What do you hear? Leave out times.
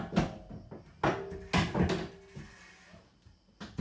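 An aluminium ladder being slid out of a hidden slot in the wall and set in place: a run of knocks and clatters, some with a brief metallic ring.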